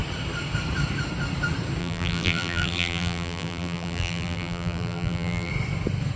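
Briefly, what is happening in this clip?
A motor vehicle engine running.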